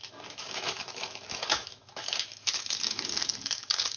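Small clear plastic bag of PC case screws crinkling and crackling in the hands, with small metal clicks of the screws inside, in irregular bursts.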